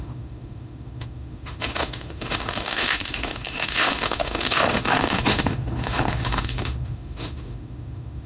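A foil trading-card pack being torn open by hand and its wrapper crinkled. The tearing and crinkling start about one and a half seconds in, are loudest in the middle, and die away a second or two before the end.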